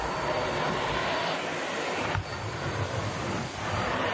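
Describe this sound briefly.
Canister vacuum cleaner running steadily, its floor nozzle pushed back and forth over carpet.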